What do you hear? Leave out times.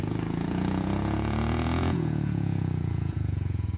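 Royal Enfield Classic 500 single-cylinder motorcycle engine running and revving up and down as the bike is worked through deep muddy ruts.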